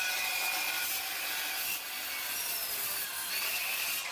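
Ridgid circular saw running and cutting through a wooden drawer board, a loud steady whine and rasp of the blade in the wood that stops suddenly near the end as the cut finishes.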